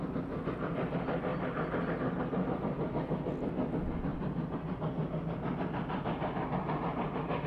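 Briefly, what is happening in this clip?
Reading & Northern 425 steam locomotive working its train: a fast, steady stream of exhaust chuffs that swells and eases at several points.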